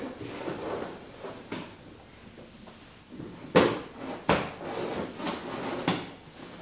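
Handling noise as the Ski evacuation sheet's straps and end pulling handles are tucked in around a vinyl-covered hospital mattress at the foot of a hospital bed. Soft rustling comes first, then a few sharp knocks in the second half.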